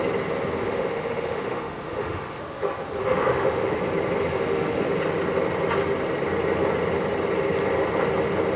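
Excavator's diesel engine and hydraulics working under load as its NPK crusher attachment grips and breaks concrete rubble. The machine note eases off about two and a half seconds in, then picks up again, and concrete cracks sharply near the end.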